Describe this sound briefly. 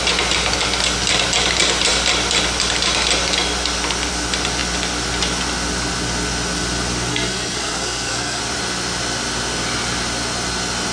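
Surface grinder running with a steady hum as the wheel is brought down to touch off on a steel block.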